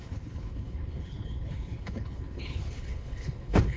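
Car interior noise while driving slowly: a steady low engine and road rumble, with one sharp knock near the end.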